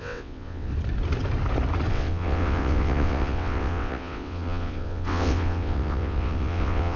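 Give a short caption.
Mountain bike rolling fast down a dirt trail: wind buffeting the action-camera microphone as a steady low rumble, over tyre noise and the bike's rattling and clicks.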